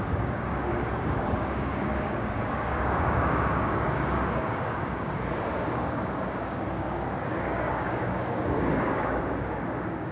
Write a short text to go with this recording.
Another 'hybrid' mix between natural sources and human sounds (acoustic as well as electroacoustic). Unidentified orthoptera, small canal, radio/tv opera, kitchen noises & voices, passing cars, church bells...: it's 10 pm and i'm enjoying the night.